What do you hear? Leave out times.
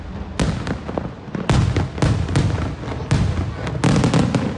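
Daytime aerial fireworks barrage.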